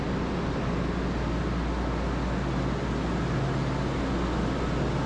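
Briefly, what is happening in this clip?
Steady road noise from riding a bicycle on wet streets in the rain, with traffic around: a continuous hiss over a low rumble and a faint hum.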